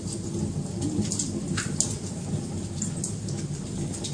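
Wood fire crackling, with scattered sharp pops over a low, steady rumble; the loudest pops come about one and a half seconds in.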